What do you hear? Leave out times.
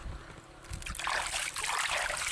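Water splashing and sloshing in repeated bursts as a hand scoop net is swept through a shallow muddy pond and lifted, water streaming out through its mesh.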